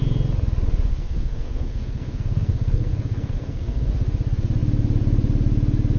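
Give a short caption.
Motorcycle engine running under the rider on a rough gravel road.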